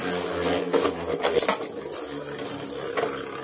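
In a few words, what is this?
spinning top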